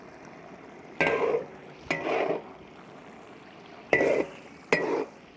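A wok spatula knocking and scraping in a wok four times, each a short clank with a brief scrape after it, as starch slurry is stirred in to thicken the mapo tofu sauce.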